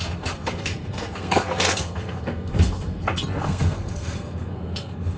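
Irregular light clicks and taps as a black Labrador moves about on a hardwood floor, over a low steady hum.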